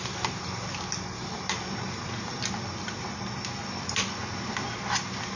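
Metal ladle knocking and scraping against the side of an aluminium pot of soup: a scatter of light, separate clicks about a second apart, the loudest about two-thirds of the way through, over a steady low hiss.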